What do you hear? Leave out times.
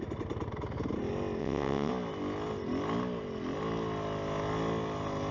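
GasGas dirt bike engine being ridden.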